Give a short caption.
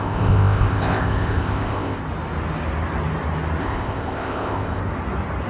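A steady low background hum.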